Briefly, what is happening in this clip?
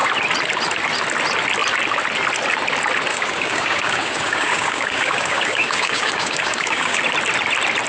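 Mountain stream flowing steadily.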